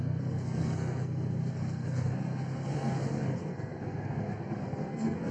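Mercedes-Benz Citaro C1 Facelift city bus under way, heard from inside the passenger cabin: steady engine hum and road noise, with the engine's low hum dropping away a little under three and a half seconds in.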